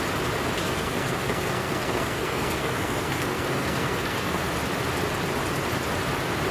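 Steady rain falling on a garden fish pond and wet stone paving: an even hiss with scattered drop ticks.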